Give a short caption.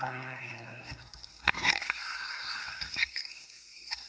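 Sea water sloshing and splashing right against a camera held at the water's surface, with a swimmer's strokes.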